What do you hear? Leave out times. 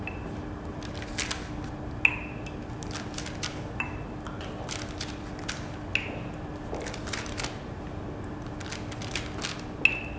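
Pastry brush tapping and clinking against the rim of a mug of egg wash while scones are brushed: irregular light clicks, about six of them with a short bright ring, over a steady faint hum.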